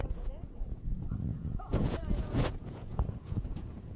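Short bursts of people's voices without clear words, amid scattered sharp clicks and knocks.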